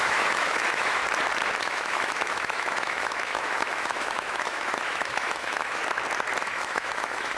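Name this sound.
audience applause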